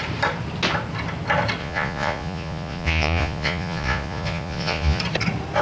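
Hands handling the plastic housing and pipes of an opened split air-conditioner indoor unit: scattered small clicks and taps, with one louder bump about two and a half seconds in.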